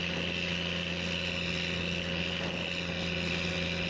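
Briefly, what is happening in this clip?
Challenger MT765B rubber-tracked tractor's diesel engine running steadily under load, pulling a seven-furrow reversible plough, with a steady high whine over the engine note.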